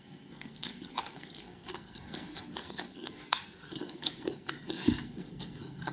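Close-up mouth sounds of a person chewing fatty smoked pork: wet smacks and irregular sharp clicks, the sharpest about three and a half seconds in and another about five seconds in.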